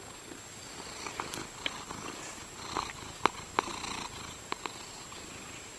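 Domestic cat purring close to the microphone, with a few sharp clicks and knocks about halfway through as she rubs against the camera.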